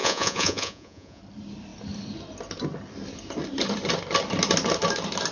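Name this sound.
sewing machine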